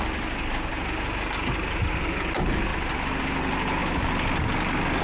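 Mitsubishi 4D56 four-cylinder diesel engine idling steadily, just started after a water pump replacement and coolant refill to warm up and bleed air from the cooling system. A single sharp click sounds near the middle.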